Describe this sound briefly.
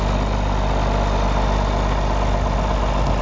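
John Deere 4430's turbocharged six-cylinder diesel engine idling steadily.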